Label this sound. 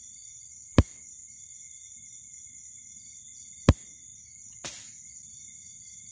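flash tube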